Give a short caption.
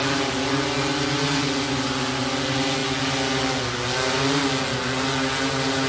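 Large multirotor spraying drone flying low overhead: a steady rotor hum of several layered pitches, dipping and rising slightly a couple of times as it manoeuvres.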